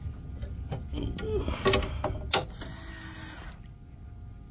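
Handling noise on a small boat over a low steady rumble: scattered light clicks and knocks, a brief mutter about one and a half seconds in, then a sharp click about two and a half seconds in followed by about a second of hiss.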